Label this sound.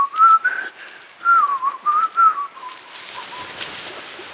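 whistling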